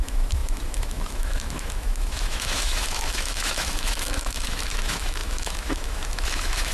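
Dry twigs and grass crinkling and snapping as they are handled and piled onto a small kindling fire, with scattered sharp crackles.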